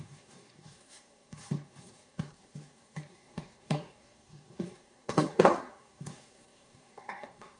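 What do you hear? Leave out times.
Irregular soft knocks and taps of hands pressing and patting a lump of dough flat on a floured silicone mat over a wooden worktop.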